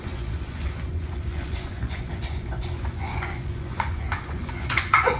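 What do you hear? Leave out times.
Scattered light clatter and knocks over a steady low hum.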